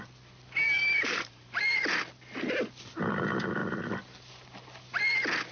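A horse snorting, blowing hard through its nostrils twice, with short high-pitched whinnying calls in between and near the end.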